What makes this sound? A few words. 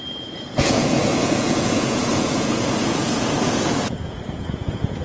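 balloon burner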